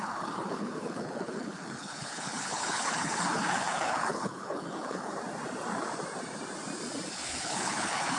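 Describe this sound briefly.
Boeing 737 Classic's CFM56 jet engines running steadily as the airliner taxis onto the runway, a continuous whooshing hum that rises and falls.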